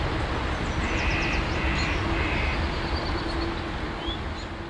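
Outdoor ambience with birds calling: three short calls in a row about a second in and scattered small chirps, over a low steady rumble, fading out at the end.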